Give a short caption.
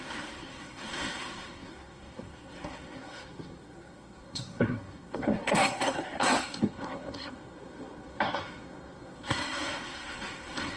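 Irregular clattering and knocking of handled objects in three main bursts.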